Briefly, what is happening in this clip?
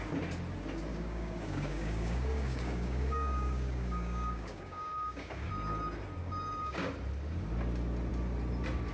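Forklift running and manoeuvring, its motor rising and falling in pitch as it drives.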